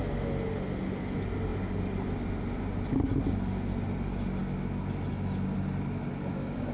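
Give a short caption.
Mitsubishi Crystal Mover rubber-tyred people mover running on its concrete guideway, heard from inside the car: a steady tyre rumble and low hum.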